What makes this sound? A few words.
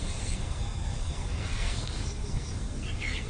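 ambient noise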